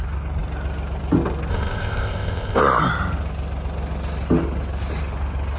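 A vehicle engine runs steadily at idle. Three short, sharp sounds rise over it, the loudest a little before the middle.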